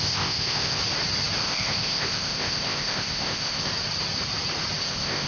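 Forest insects droning steadily at one high pitch over an even hiss.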